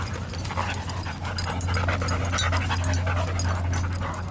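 Two dogs jowl-playing and wrestling, mouthing at each other, with short sharp clicks scattered throughout. A steady low hum runs underneath.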